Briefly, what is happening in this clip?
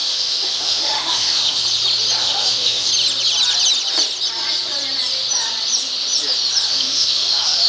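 Dense chorus of many newly hatched chicks peeping: a constant overlapping stream of short, high-pitched, downward-sliding cheeps, over a steady low hum.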